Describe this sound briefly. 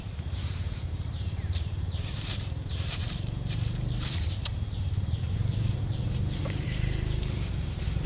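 Clear plastic bag crinkling and crackling in short irregular clicks as it is handled and bound with a rubber band around a cut cardamom stem, over a steady high insect drone.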